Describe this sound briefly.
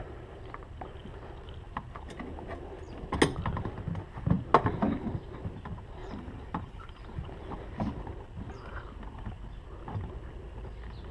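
Scattered sharp clicks and knocks of pliers and a metal hose clamp against the plastic coolant reservoir fitting, as the bottom hose clamp is worked by hand.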